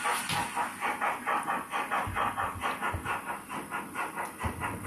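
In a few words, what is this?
model locomotive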